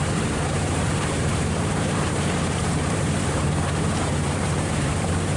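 A motorboat's engine running at a steady speed with an even low hum, under a loud hiss of water rushing along the hull.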